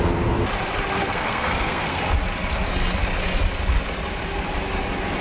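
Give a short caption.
John Deere 4020's six-cylinder diesel engine running steadily as the tractor is driven.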